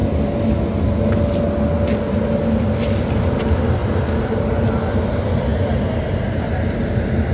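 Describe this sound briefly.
A steady mechanical hum over a low rumble, from a WAP-7 electric locomotive standing stopped with its machinery running.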